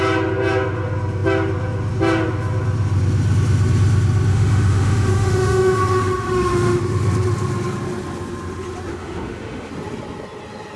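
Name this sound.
freight train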